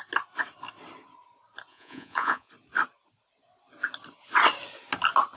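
A few sharp computer mouse clicks, faint, with other short soft noises between them.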